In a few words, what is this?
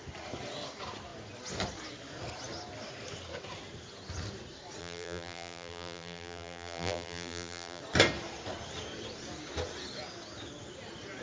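RC truck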